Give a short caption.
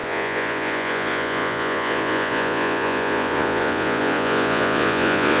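Steam-hauled train of NSW locomotives 3237 and 5917 double-heading through a station.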